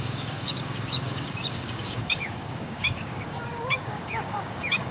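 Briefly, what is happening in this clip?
Black-winged stilts calling.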